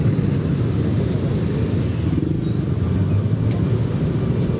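Steady low rumble of car and motorcycle engines idling and creeping forward in congested road traffic, heard close up from among the vehicles.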